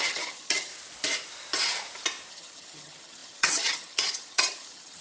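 Diced potatoes shallow-frying in oil in a metal pan, a steady sizzle. Metal tongs turn them, each turn giving a sharp burst of sizzle and a click of metal: five quick ones in the first half, then four more around four seconds in.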